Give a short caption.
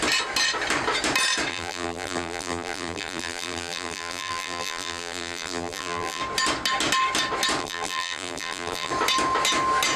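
Rapid light hammer taps on steel as the handle rivets of a meat cleaver are peened over on an anvil.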